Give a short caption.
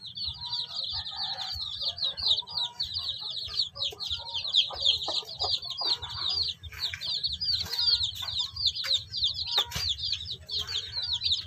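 Day-old native chicks peeping nonstop, a dense stream of short high chirps, while the brooding hen clucks low now and then. Scattered sharp taps come through the peeping.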